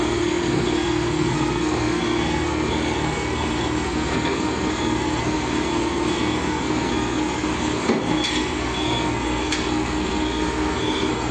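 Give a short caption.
Komatsu PC38UU mini excavator's diesel engine running with a steady hydraulic drone as the machine tracks up onto a truck bed, with a high repeated beep.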